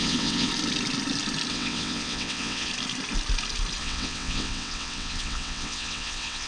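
Chrome bathroom sink faucet running, a steady stream of water splashing into the basin, shut off abruptly near the end.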